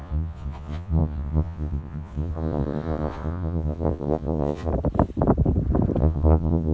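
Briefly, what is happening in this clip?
Wind buffeting the microphone in an open boat on the sea, an uneven rumble with many small knocks and gusts, with water lapping at the hull.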